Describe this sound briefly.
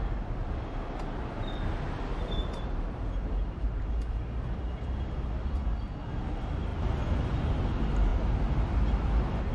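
City street traffic noise.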